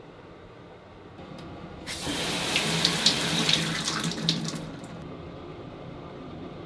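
Handheld shower head spraying water, run from a chrome thermostatic mixer valve: a loud even hiss of spray that starts about two seconds in and stops after about three seconds.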